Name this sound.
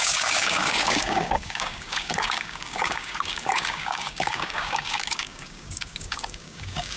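water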